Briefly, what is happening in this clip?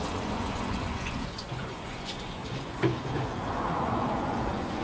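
Steady stream of artesian well water pouring from a spout into an orange plastic 5-gallon cooler, filling it.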